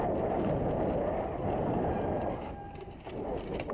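Mountain bike descending a dirt singletrack: tyres running over rough dirt and the bike rattling over bumps in a dense, continuous noise. The noise drops briefly about three seconds in, then picks up again.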